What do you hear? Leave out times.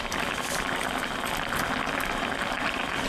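Thick red chili sauce of Korean braised potatoes bubbling and sizzling in a pan as it reduces, a dense steady crackle of popping bubbles.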